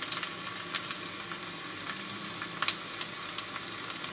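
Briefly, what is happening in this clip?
Stone-pot-style bibimbap sizzling in a hot cast-iron skillet over a gas flame.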